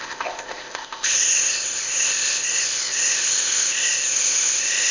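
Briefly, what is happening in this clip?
A few light knocks and clicks.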